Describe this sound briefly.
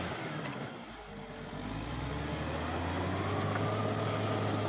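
Caterpillar D6R XL crawler bulldozer's diesel engine running steadily under load.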